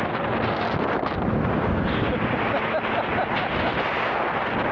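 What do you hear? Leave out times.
Bayliner speedboat running at speed: wind buffeting the microphone over the steady rush of the hull and wake, with the engine running underneath.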